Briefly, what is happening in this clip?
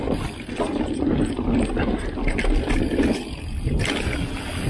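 Mountain bike, a Nukeproof Giga, riding a dirt trail, heard from the rider's helmet.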